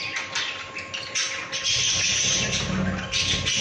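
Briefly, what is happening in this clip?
A flock of budgerigars chattering and chirping without pause, with louder squawks standing out now and then.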